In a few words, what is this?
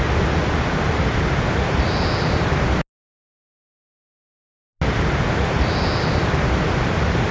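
ambient noise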